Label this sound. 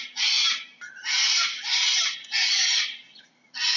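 cockatoo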